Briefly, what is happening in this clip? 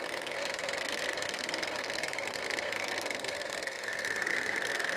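Twin-cylinder two-stroke engine of a large-scale Baja RC buggy running with a steady, high-pitched note.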